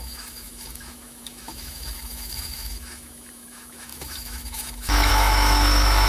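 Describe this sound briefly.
Irregular handling clicks and scrapes on the work at the lathe.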